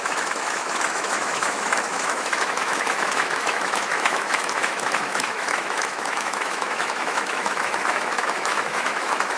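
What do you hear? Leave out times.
Large audience applauding.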